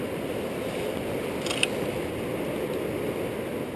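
Steady rush of a small river's current running over rocks, with one short click a little under two seconds in.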